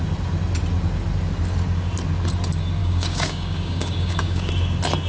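Steel spoon stirring thick besan batter in a stainless steel bowl, clinking and scraping against the metal. The clinks come more often from about two seconds in. A steady low hum runs underneath.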